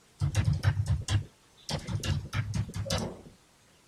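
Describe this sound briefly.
Computer keyboard typing in about five quick bursts of keystrokes with short pauses between them, faint.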